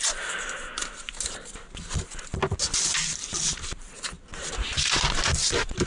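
Blue painter's tape being pulled off the roll and torn, with paper sheets rustling as they are taped down: a run of short scratchy bursts, busiest about two and a half seconds in and again near the end.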